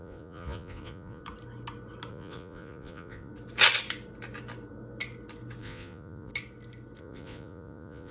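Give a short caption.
Iced coffee being made in a ceramic mug: ice cubes and a wooden stirrer clinking and knocking against the mug, a scattering of sharp clinks.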